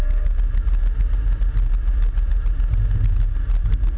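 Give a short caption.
Jeep crawling over a rocky dirt trail, heard through a camera mounted on the vehicle: a steady low engine and drivetrain rumble with body and chassis vibration.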